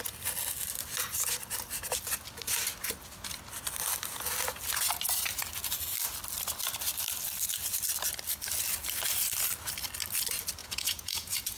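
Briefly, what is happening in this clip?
X-Acto knife slicing through a styrofoam block: many short cutting strokes at irregular intervals.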